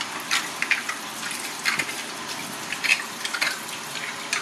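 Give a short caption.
Water running from a tap into a stainless steel sink.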